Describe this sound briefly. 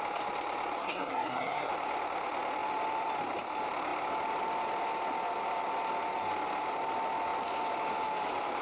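Backhoe engine running steadily while the boom works the bucket, with a steady high whine that wavers slightly in pitch.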